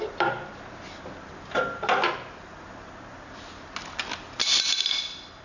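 Adjustable wrenches clinking against a hydraulic hose fitting and the steel log-splitter frame while the line is loosened: a few separate clanks, then a quick metallic clatter with a short ring near the end.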